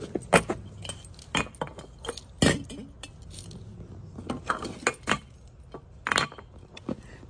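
A bunch of keys jangling and clinking in irregular short bursts, with a few sharper knocks among them.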